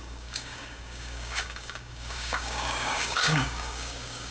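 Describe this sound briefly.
Handling noise from a pistol being drawn from a belt holster and brought up to aim: soft clothing rustle and a few small clicks and knocks.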